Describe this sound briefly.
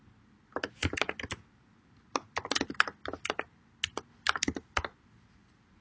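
Typing on a computer keyboard.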